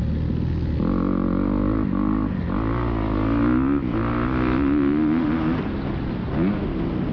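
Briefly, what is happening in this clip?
Motocross bike engine heard from the rider's helmet camera, revving up and backing off again and again as the bike is ridden around a dirt track.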